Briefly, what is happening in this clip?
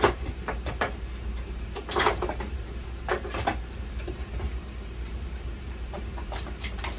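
Scattered clicks and light knocks of parts being handled and refitted on a hemodialysis machine, at irregular intervals over a steady low hum.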